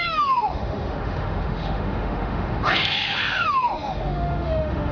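Domestic cat yowling at another cat in a face-off, with long, drawn-out caterwauls that are the threat call of a standoff. One yowl falls away in the first second, then a louder one about three seconds in slides slowly down in pitch for about two seconds.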